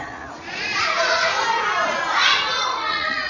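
A class of young children chattering and calling out all at once, many high-pitched voices overlapping.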